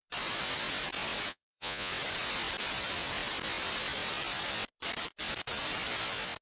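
Television static: an even white-noise hiss like a TV with no signal, cutting out briefly several times.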